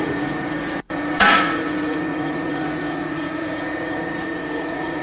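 One loud, sharp snap from an Ideal LSF004 electric wire welder as it fires a weld on copper wire clamped in its jaws, with a short metallic ring after it, about one and a half seconds in. A steady low hum runs throughout, and the sound cuts out for a split second just before the snap.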